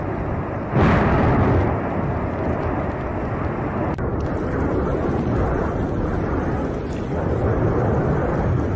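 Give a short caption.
Erupting volcano: a continuous loud rumble from the vent, broken by explosive blasts.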